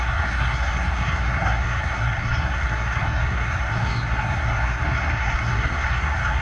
Soundscapes > Nature
Drilling next door 09/02/2021
Attempt to drill for new water next door